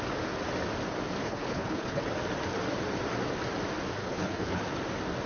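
Seti River water flowing: a steady, even rush of running water with no breaks.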